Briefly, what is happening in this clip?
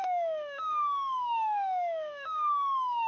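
Dam warning siren sounding loudly from a horn loudspeaker.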